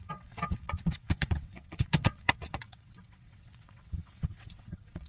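A spoon and a fork knocking and clicking against an aluminium pot while mashing boiled potatoes in their gravy. The knocks come in a quick, dense run in the first half, then more scattered.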